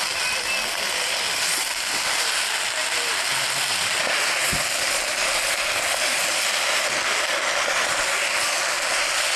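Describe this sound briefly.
Onions, garlic and vegetables frying and sizzling in a cast-iron Dutch oven over a campfire, stirred with a wooden spatula.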